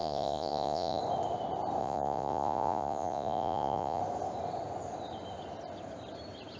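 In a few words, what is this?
birds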